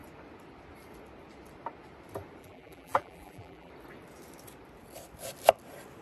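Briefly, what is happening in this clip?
Kitchen knife chopping an onion on a wooden cutting board.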